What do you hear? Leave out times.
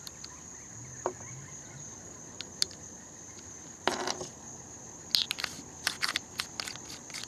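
A steady high-pitched insect trill, crickets, runs throughout. Scattered sharp clicks and knocks come as a hand works the adjustment knobs of a rifle scope.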